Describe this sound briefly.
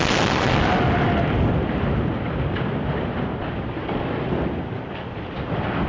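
Controlled-demolition blast from the explosive charges cutting the steel bridge truss.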